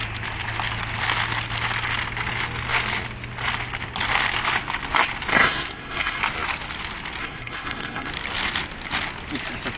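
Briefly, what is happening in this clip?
Hands working the plastic fuel pump assembly and its wiring on a removed fuel tank: soft rustling and crinkling.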